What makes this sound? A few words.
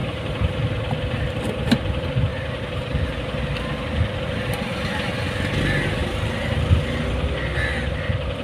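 engine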